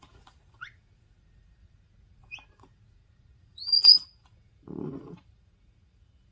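Patagonian mara calling: a few short, high, rising squeaks, then a louder shrill squeak about four seconds in, followed by a brief lower, rougher call.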